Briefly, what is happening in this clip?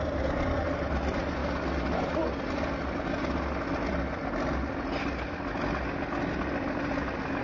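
Freshly rebuilt Doosan excavator turbo diesel engine running steadily at idle, just after starting up.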